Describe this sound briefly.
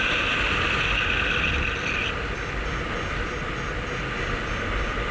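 Airflow rushing over the camera microphone of a paraglider in flight.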